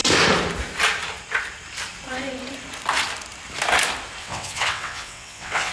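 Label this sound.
knocking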